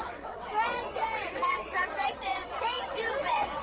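Several children talking and chattering over one another, with no single clear voice.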